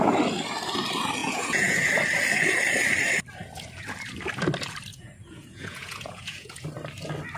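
Water rushing steadily along a stone irrigation channel, cutting off suddenly about three seconds in. After that come softer splashes and trickling as water and live fish are tipped out of a plastic bucket onto a flat stone.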